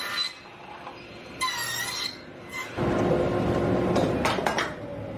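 Table saw cutting triple tenons in wood with a shop-built box joint jig. Two short cuts come first, then a longer, louder stretch of sawing with a few sharp clicks from the jig, and a tone that slowly falls near the end.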